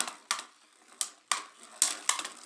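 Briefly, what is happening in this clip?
Beyblade spinning tops clashing in a plastic basin.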